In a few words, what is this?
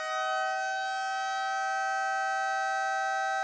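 air raid siren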